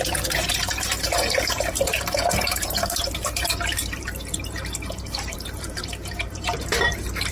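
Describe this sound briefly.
Chicken broth poured from a glass bowl into a pan of roux while a wire whisk stirs it, with liquid splashing and dribbling and small irregular clicks of the whisk in the enamelled cast-iron pot.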